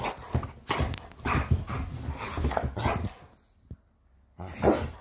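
A dog barking, the loudest bark near the end, with clothing rustling against the phone's microphone in the first few seconds.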